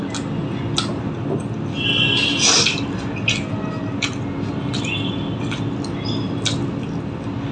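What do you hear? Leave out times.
Close-miked chewing of boiled egg in curry.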